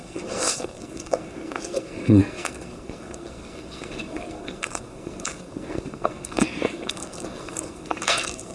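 Close-up eating sounds of a person chewing biscuits and gravy: scattered soft, wet mouth clicks and chewing, with a brief hum about two seconds in.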